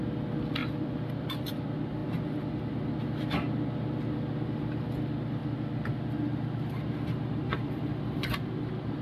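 Steady machine hum of kitchen equipment, with scattered sharp ticks and scrapes from a steel rolling pizza cutter slicing a pizza in its cardboard box.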